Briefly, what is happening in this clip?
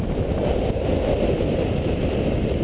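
Wind noise from the airflow of paraglider flight buffeting the microphone.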